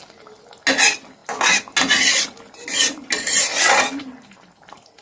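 A utensil scraping and stirring in a cooking pot: several rasping strokes in a row, starting about half a second in and ending near the end.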